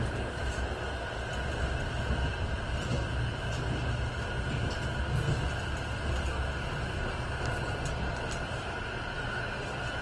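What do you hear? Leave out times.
Passenger train running along the track, heard from inside the carriage: a steady low rumble of wheels on rail with a steady high whine over it.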